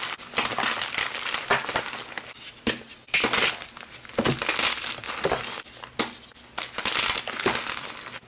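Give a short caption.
Blocks of pearly gym chalk being snapped apart and crushed in bare hands: dense, crisp crunching and crackling as the chalk crumbles to powder, with many short snaps throughout.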